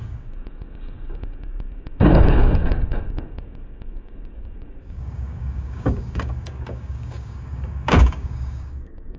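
Toyota MR-S door being worked on its newly fitted, tight door bushing: a loud dull clunk about one and a half seconds in, a few sharp latch clicks, then the door shut hard with a sharp slam about seven and a half seconds in.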